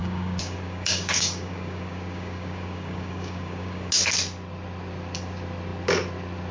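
A cat moving about on a bathroom counter and into a porcelain sink: a handful of short, sharp knocks and scrapes against hard surfaces, a second or two apart, over a steady low hum.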